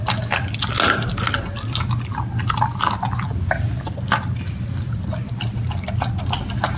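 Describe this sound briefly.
A Doberman chewing raw chicken thigh: wet, irregular crunching and sharp cracks as she bites down on the meat and bone.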